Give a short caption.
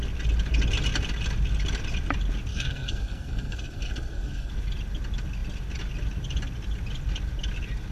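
Car driving on a gravel road, heard from inside the cabin.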